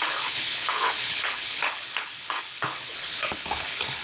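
Chopped onion sizzling in hot oil in a stainless steel pan, with a wooden spoon stirring and knocking against the pan about ten times at uneven intervals.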